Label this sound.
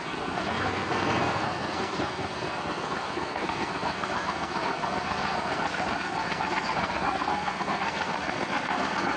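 motorboat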